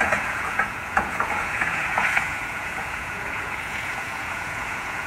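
Metal slotted spatula scraping and clicking against a stainless steel pan while stirring frying onions and tomatoes: a scatter of light clicks in the first couple of seconds, fewer later, over a faint steady sizzle.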